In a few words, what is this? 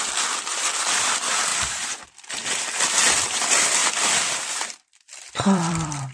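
tissue paper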